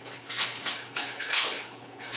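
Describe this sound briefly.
Small metal chain on a steel welding cart clinking and rattling as it is fastened around a gas cylinder: irregular metallic clinks and short clatters.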